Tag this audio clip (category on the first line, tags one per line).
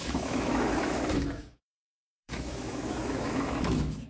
Sound effects > Objects / House appliances
open
patio
slide
door
foley
Phone-recording
sliding
close